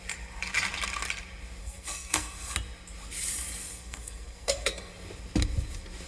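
Altar vessels clinking and knocking as they are handled and set down on the altar, about half a dozen sharp metal-and-glass clinks, with a brief hiss about midway, typical of the vessels being cleared or purified after communion.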